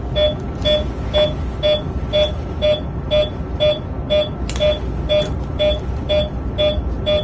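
Anesthesia monitor beeping steadily about twice a second, one short mid-pitched beep per heartbeat of the anesthetized dog.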